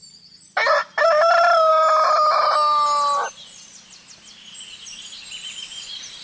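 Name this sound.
rooster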